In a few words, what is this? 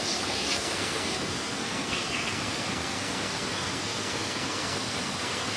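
bamboo knocking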